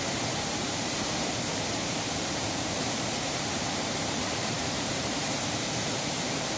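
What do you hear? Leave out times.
Waterfall in full flood: a steady, heavy rush of falling and crashing water.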